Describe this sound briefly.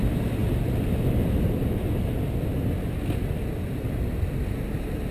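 BMW F650GS motorcycle engine running steadily under way, heard from a helmet-mounted camera.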